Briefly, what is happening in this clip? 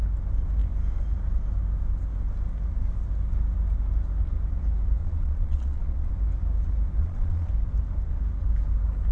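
Steady low engine rumble of boats at a ferry harbour, with outdoor traffic-like hum.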